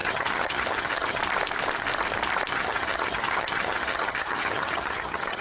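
Crowd applauding: dense, steady clapping from a large seated audience that breaks out all at once.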